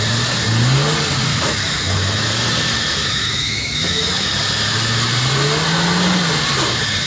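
Suzuki SJ-series 4x4's engine revving up and down several times as it drives through deep mud and water, the longest and highest rev near the end.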